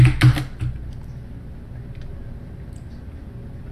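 Computer keyboard typing: a quick run of keystrokes in the first second, then a few faint, isolated key clicks.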